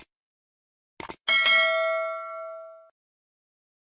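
A couple of short clicks, then a single bell-like ding about one and a half seconds in that rings on and fades away over about a second and a half.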